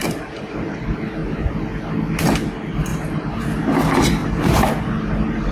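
Handling noise: a few short rustles and knocks as bundled wires and a paper notebook are moved around on a workbench, the loudest two about four seconds in.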